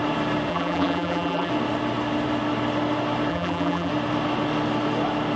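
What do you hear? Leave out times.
Blanchard 22K-42 vertical-spindle rotary surface grinder running under power, its 50 hp grinding-wheel spindle and magnetic chuck turning as the wheel is fed down. A steady mechanical drone.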